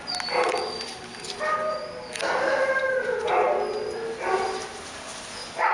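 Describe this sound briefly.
Dogs barking and howling, a string of drawn-out pitched calls one after another.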